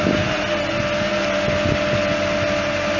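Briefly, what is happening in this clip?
Isuzu 6.6L V8 turbo diesel of a GMC C4500 service truck running steadily with a constant high whine.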